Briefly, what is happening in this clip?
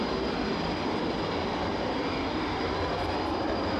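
Jet aircraft engines running with a steady rushing roar and a thin, steady high whine, swelling slightly now and then.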